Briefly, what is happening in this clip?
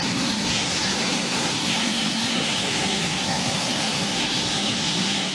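Steady cabin drone of a small propeller aircraft in flight: the piston engine and propeller run at a constant pitch, heard from inside the cabin.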